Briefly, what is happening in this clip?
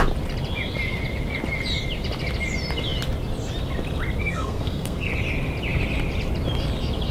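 Several songbirds singing and calling, with short chirps and trills overlapping throughout, over a steady low background noise.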